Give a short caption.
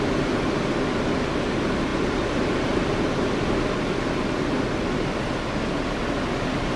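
An R160 subway car running through a tunnel, heard from inside the car: an even, steady rumble of wheels on rail and running gear.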